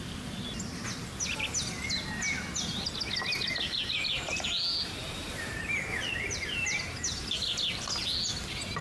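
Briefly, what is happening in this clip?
Songbirds chirping and singing continuously, with a few sharp clinks of cookware.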